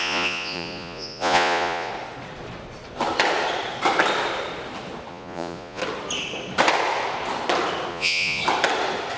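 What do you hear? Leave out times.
Squash rally.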